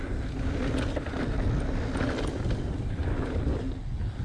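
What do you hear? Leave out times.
Downhill mountain bike rolling fast over dry dirt and loose rock.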